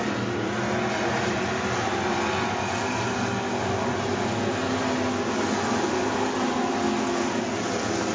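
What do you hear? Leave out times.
A pack of dirt-track stock cars racing around the oval, several engines running hard at once in a loud, steady blend.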